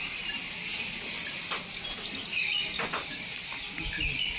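Outdoor ambience of insects buzzing steadily and birds chirping, with two light knocks about one and a half and two and a half seconds in.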